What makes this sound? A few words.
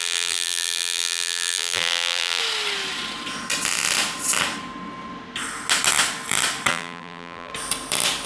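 angle grinder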